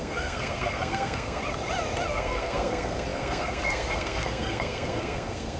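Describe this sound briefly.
Birds chirping repeatedly in short, high calls, over a low steady rumble on the microphone.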